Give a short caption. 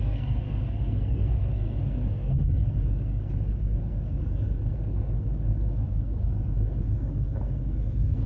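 Car cabin noise while driving: a steady low rumble of engine and road.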